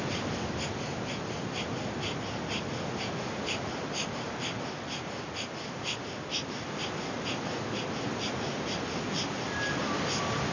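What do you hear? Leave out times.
Breath of fire.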